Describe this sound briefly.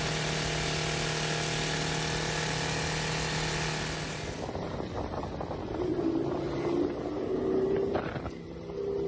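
Superbike engines at speed in three back-to-back clips. A Yamaha R1 runs at a steady note.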